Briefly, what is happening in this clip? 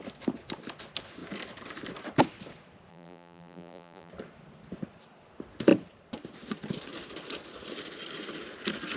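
Dry twigs and leaf litter rustling and snapping as firewood is gathered: bouts of rustling with irregular sharp cracks.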